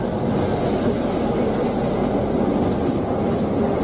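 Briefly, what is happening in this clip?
Two Queensland Rail 2400 class diesel locomotives passing close by, towing a steam locomotive. Their engines run over the noise of steel wheels on the rails, growing louder as they come level.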